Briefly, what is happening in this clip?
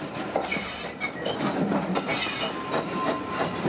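Steam-hauled passenger train heard from an open carriage window: a steady rhythmic clatter of the wheels over the rail joints.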